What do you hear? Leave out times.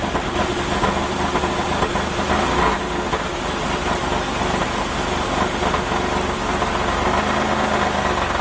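Series II 3800 V6 and Getrag 282 manual transaxle of a 1988 Pontiac Fiero running, heard from beneath the car, with a rattle the owner traces to the Getrag, out of time with the engine.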